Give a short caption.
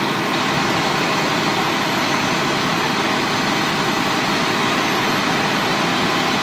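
Diesel engines of a fire engine and an aerial ladder truck running steadily, powering the pump and the raised ladder.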